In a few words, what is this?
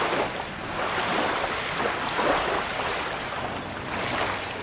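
lake waves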